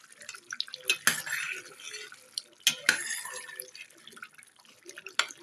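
A metal spoon clinking against a stainless steel pot while stirring pieces of fried fish into a thick tomato stew, with wet stirring sounds in between. A handful of sharp clinks, the loudest just after the start.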